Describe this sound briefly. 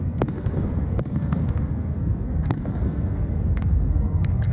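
Fireworks bursting.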